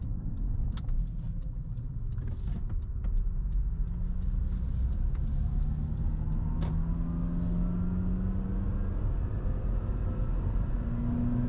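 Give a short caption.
Car driving on a highway, with a steady low rumble of road and engine noise.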